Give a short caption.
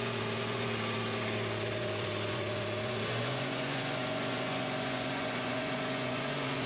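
Vintage tractor engine labouring under the load of a tractor-pulling weight transfer sledge. Its note drops and picks up again several times.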